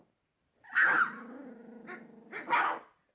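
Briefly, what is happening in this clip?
A litter of young puppies play-fighting, with high wavering whines, low rough growls and many short yipping barks.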